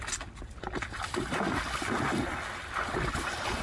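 A Rocky Mountain horse's legs splashing through shallow pond water as he wades in from the bank. The splashes are irregular and come thicker from about a second in.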